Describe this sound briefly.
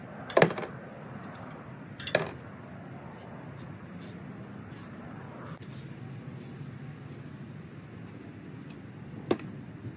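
Metal garden-fork tines striking stones in dry, rocky soil.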